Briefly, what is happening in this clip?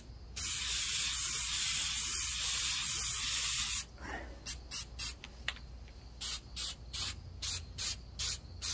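Aerosol can of Flex Seal rubberized coating spraying onto a lead weight.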